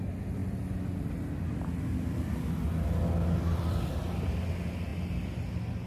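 A motor vehicle passing on a nearby road: a low steady hum that swells to its loudest about halfway through and then fades.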